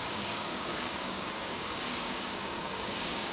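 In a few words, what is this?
running water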